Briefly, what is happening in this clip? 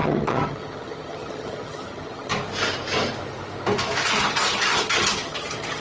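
Kitchen cupboard doors opening and closing: several sharp knocks.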